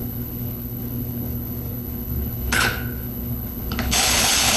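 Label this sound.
electric screwdriver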